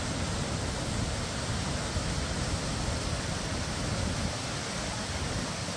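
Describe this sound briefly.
Nugget Falls, a large glacier-meltwater waterfall, rushing steadily as it pours down rocky tiers.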